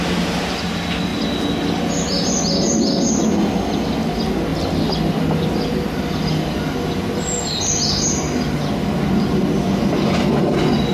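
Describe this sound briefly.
Electric commuter train rolling slowly along the track.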